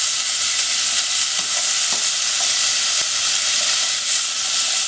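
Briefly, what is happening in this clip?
Thin slices of pork sizzling steadily in a hot nonstick pot, with a few sharp taps as wooden chopsticks separate and turn the meat.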